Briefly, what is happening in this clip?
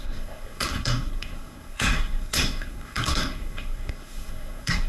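Computer keyboard keystrokes: a handful of separate key taps spaced out.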